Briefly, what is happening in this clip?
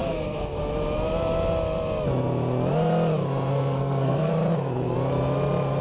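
FPV quadcopter's motors and propellers whining steadily, heard from its onboard camera; the pitch shifts up and down.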